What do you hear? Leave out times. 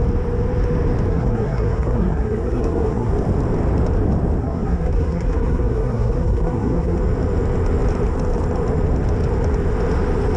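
E-bike's electric motor whining steadily, its pitch drifting slightly as the speed changes, over heavy wind rumble on the microphone.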